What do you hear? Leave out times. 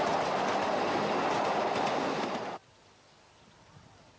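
Narrow-gauge steam train, double-headed by two steam locomotives, running past at close range with steam exhaust and running-gear noise.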